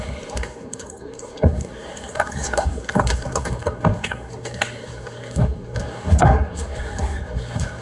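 A spatula stirring thick ricotta cheese in a mixing bowl, folding in chopped parsley: irregular soft taps and scrapes against the bowl, the loudest about six seconds in.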